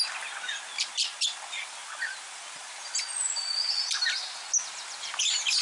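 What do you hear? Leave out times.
Budgerigars chirping and chattering: short, bright calls that come in quick clusters all through, from more than one bird.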